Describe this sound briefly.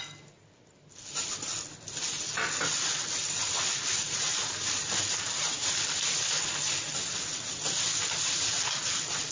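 Gloved hand squishing and stirring a wet grated-radish, pork, egg and flour mixture in a ceramic bowl, with the plastic glove rustling and small irregular clicks against the bowl.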